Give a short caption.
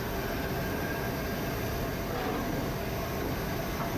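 Steady running noise of LNER Class A4 steam locomotive 60009 on the move, heard from the footplate: wheels on rails and rushing air.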